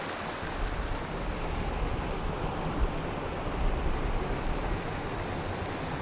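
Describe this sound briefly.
Small mountain stream rushing over rocks, a steady hiss of flowing water.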